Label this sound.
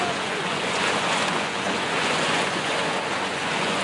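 boat water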